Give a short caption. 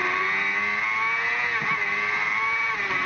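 Motorcycle-engined car cross buggy running flat out, heard from inside its cockpit.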